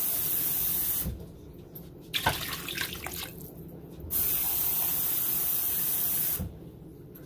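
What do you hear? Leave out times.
Water poured from a mug into a hot stainless steel pot of chicken pieces, splashing, with stretches of steady hiss that cut in and out abruptly several times.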